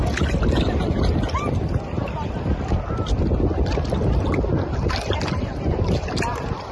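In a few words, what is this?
wind and water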